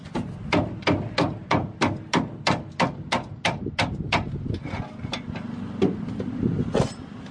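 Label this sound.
impact wrench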